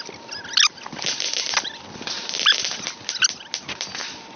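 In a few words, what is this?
footsteps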